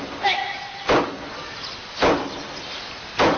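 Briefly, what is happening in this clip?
Hand striking a stack of clay bricks in iron-palm training.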